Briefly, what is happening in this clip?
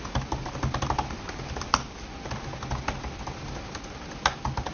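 Typing on a computer keyboard: a quick, irregular run of keystrokes.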